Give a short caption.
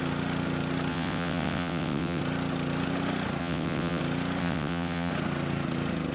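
Small gasoline engine on a pressure washer running at a steady speed, with no water going through the pump.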